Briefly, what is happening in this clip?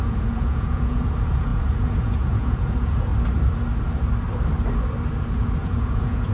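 Thunderbird limited express train running at speed, heard inside the passenger cabin as a steady low rumble with a faint hum.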